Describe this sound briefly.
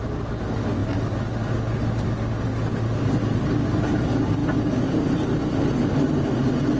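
Diesel railcar running along the line: a steady engine drone with scattered clicks.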